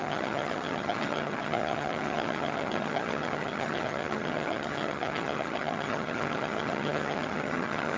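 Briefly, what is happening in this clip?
Steady rain falling on wet asphalt, a dense, even hiss.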